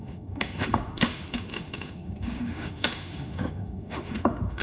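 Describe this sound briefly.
Cured fibreglass laminate crackling and tearing as it is pried and peeled off a waxed plywood mold, in irregular rasps and sharp snaps. The part is still holding fast despite the wax and PVA release agent.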